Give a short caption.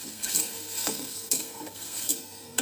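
Liquid poured into hot spiced oil in a metal kadai sizzles.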